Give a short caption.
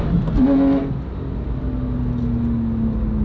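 Porsche 911 Carrera S (997.1) 3.8-litre flat-six breathing through a Fabspeed Supercup exhaust and 200-cell X-pipe.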